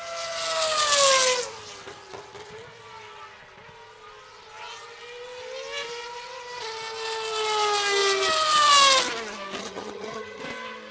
Silverstone, UK - F1 Cars at corner
F1 Cars at screeching past a corner at Silverstone.
Recorded using a Zoom H4N